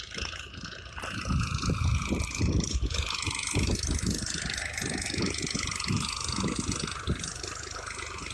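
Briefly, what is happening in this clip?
New Holland Ghazi tractor's diesel engine running under load as it drags a tine cultivator through dry, cloddy soil, with the implement rattling.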